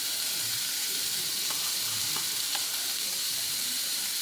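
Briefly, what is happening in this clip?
Egg omelette sizzling steadily on an electric flat-top griddle, with a few faint pops.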